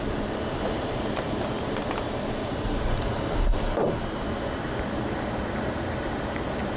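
Light clicks and taps of a small metal toggle clamp and wooden dowel block being handled, over a steady background hiss. A cordless drill starts whirring right at the end.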